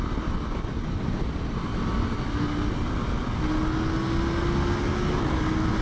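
KTM 890 Duke R's parallel-twin engine accelerating hard at motorway speed, its tone rising slowly, under loud, steady wind noise on the microphone.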